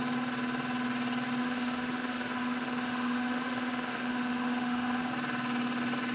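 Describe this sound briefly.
Benchtop micro milling machine running, its dovetail cutter milling a metal block as the table is fed by handwheel.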